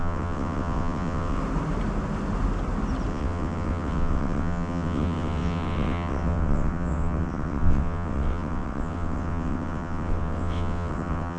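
Steady low outdoor rumble with a faint hum that comes and goes, and a few faint high ticks.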